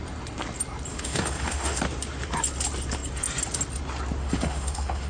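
Two Great Danes play-fighting: paws scuffling and knocking on dirt, with a few short dog vocal sounds among the scrapes.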